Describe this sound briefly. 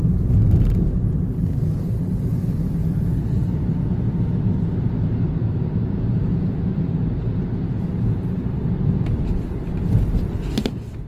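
Car driving in city traffic, heard from inside the cabin.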